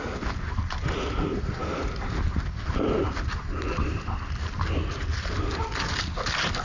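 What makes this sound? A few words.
dog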